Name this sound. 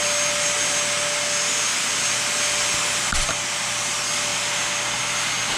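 fan noise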